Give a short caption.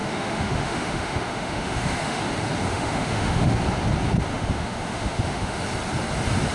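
Sea surf washing steadily on the shore, with wind buffeting the microphone in uneven low thumps.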